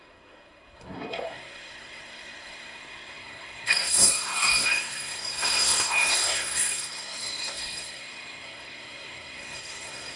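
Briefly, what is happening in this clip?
A sharp click.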